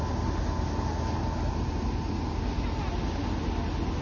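Mustard threshing machine running steadily under load: a constant low mechanical drone with a steady high whine over it.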